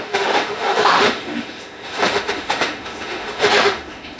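Close-miked chewing and mouth sounds of someone eating a piece of flaky Yorkshire pudding, in a handful of short bursts, the loudest about a second in.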